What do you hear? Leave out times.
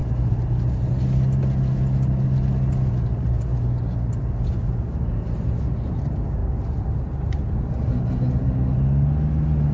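Car engine and road noise heard from inside the cabin while driving, a steady low hum.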